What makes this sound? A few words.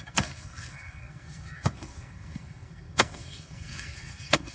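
hoe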